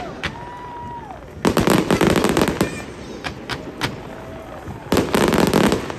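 Fireworks going off in two dense volleys of rapid crackling reports, one about one and a half seconds in and one near the end, each lasting about a second. Scattered single pops sound between the volleys.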